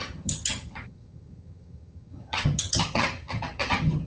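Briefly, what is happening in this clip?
A German Shepherd moving about a plastic training platform on carpet and taking treats from a hand: clusters of short scuffling, noisy bursts with quieter gaps between them.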